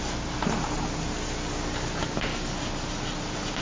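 Chalk writing on a blackboard: faint scratching of the chalk, with three short sharp taps as it strikes the board, over a steady low hum.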